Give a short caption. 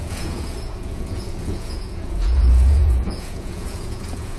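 Ride noise inside the trailer of a Van Hool AG280 articulated bus.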